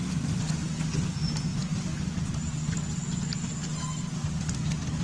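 Steady low hum of an idling engine, with faint scattered ticks over it.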